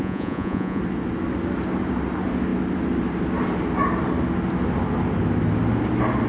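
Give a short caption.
CNR CKD Dalian diesel locomotive engine running with a steady low hum, growing slowly louder.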